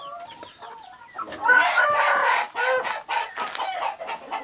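Hint horozu game rooster crowing once, a loud call of a little over a second starting about a second in, with chickens clucking around it.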